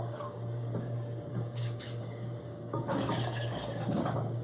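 Chicken broth poured from a cup into a blender jar, liquid splashing into the jar, loudest about three seconds in.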